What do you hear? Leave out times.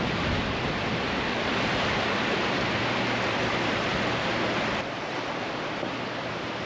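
Sea surf washing on a sandy beach, with wind.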